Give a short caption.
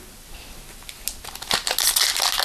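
Foil wrapper of an Upper Deck hockey card pack being torn open and crinkled by hand.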